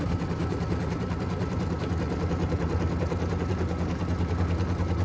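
Embroidery machine stitching at speed: a rapid, even clatter of needle strokes over a steady motor hum.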